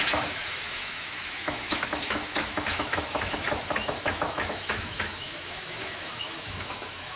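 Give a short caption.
Plywood skate-ramp construction.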